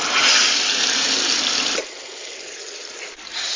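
Masala-marinated whole sardines sizzling loudly in hot oil in a frying pan as they go in. About one and a half seconds in, the sizzle drops suddenly to a softer, steady hiss.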